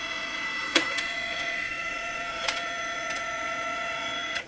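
Fujifilm Instax Mini Tsum Tsum instant camera's film-eject motor running after the shutter release, a steady whine with a click about a second in and another near three seconds, stopping abruptly shortly before the end. The camera has no film in it, so the mechanism cycles without ejecting a print.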